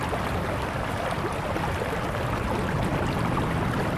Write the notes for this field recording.
Streams close to the beach, The sound of water, Zoom H2n MS + XY